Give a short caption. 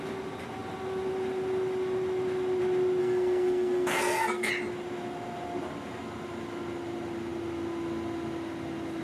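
Inside the cab of a DB class 425 electric multiple unit on the move: rail rumble under a steady electric traction whine whose pitch falls slowly, a sign that the train is slowing.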